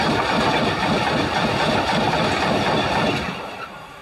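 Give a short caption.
A Network Rail yellow engineering train of hopper wagons passing close by at speed.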